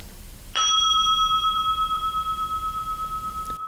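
A single struck bell-like chime, a "ding", sounding about a second in and ringing on with a slow, wavering decay.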